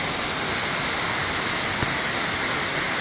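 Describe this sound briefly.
Waterfall plunging into a rocky pool: a steady, even rush of falling water.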